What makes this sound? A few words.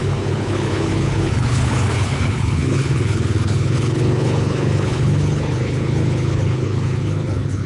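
vehicle engine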